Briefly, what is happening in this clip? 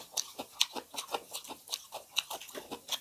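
Close-up chewing of mouthfuls of rice, dal and fried vegetables eaten by hand: a dense, continuous run of small clicks.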